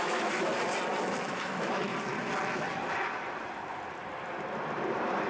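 Jet noise from a Mitsubishi F-2 fighter's single F110 afterburning turbofan during a high-G turn: a loud, steady rushing noise that dips briefly about three and a half seconds in and then swells back.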